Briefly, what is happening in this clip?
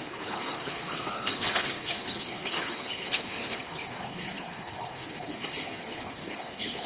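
Steady, high-pitched drone of insects, held unbroken, with a fainter lower pulsing insect trill beneath it and scattered faint bird chirps.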